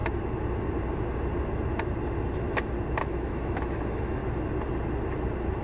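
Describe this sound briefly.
Steady low hum inside a car cabin, with a few light clicks and taps of a plastic fork against a takeout food container.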